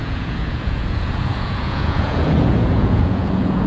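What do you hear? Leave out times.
City street traffic on wet roads: cars passing with tyre hiss on the wet pavement.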